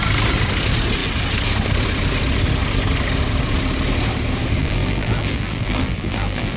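A motor vehicle's engine running steadily while travelling, with a constant noisy rumble.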